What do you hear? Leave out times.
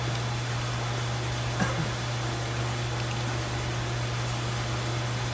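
A steady low hum over an even background hiss.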